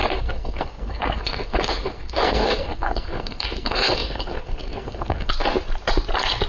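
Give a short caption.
Mukbang eating sounds: wet chewing and biting of stir-fried eggplant and green chili peppers with rice, full of small sharp mouth clicks, as chopsticks push the food from the bowl into the mouth.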